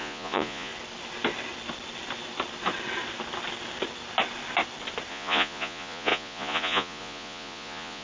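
Irregular sharp clicks and light knocks from a rollator walker being handled and shifted about on a concrete step, about a dozen of them, the loudest about half a second in, stopping about seven seconds in.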